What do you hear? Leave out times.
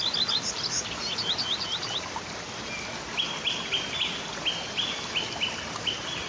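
A waterfall rushing steadily, with several birds calling over it.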